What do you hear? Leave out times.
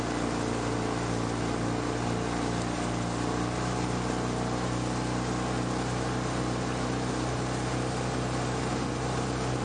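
Motorboat engine running steadily at low speed as it keeps pace alongside a rowing shell.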